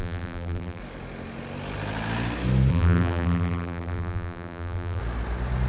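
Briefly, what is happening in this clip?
A motor vehicle passes close by on the road.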